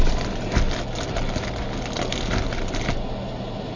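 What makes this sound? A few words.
foil card pack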